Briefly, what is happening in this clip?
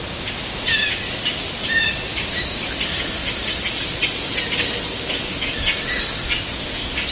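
A large flock of small black birds calling together: a dense chatter of short, overlapping chirps.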